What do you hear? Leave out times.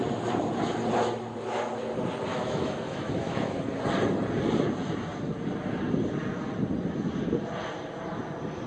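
ATR 72 twin-turboprop airliner flying low overhead, its propeller and engine drone swelling as it passes directly above and fading as it moves away.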